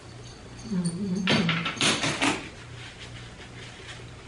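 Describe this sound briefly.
Glass mixing bowls and their seafood contents being handled at the table: a few isolated clinks, one with a short glassy ring.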